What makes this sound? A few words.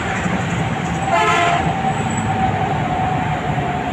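crow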